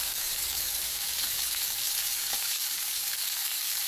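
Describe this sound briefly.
Beef steaks and king oyster mushrooms sizzling quietly and steadily in a hot frying pan, with a couple of faint ticks.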